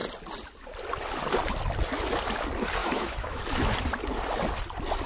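Rushing noise of stream water, with wind rumbling on the microphone.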